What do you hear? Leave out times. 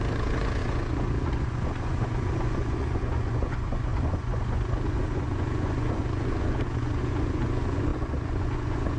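Dual-sport motorcycle running steadily at road speed, its engine note under a heavy, constant low wind rumble on the microphone.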